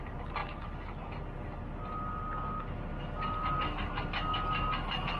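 Caterpillar D6T XL dozer's backup alarm beeping about once a second, starting about two seconds in, as the dozer reverses. It sounds over a steady diesel engine rumble and a rapid metallic clatter.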